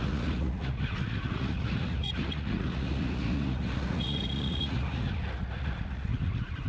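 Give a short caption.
Motorcycle engine running and road noise as the bike is ridden along a road.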